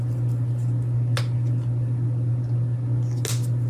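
Two short clicks, a faint one and then a louder one near the end, as a small bottle of acrylic craft paint is handled, over a steady low hum.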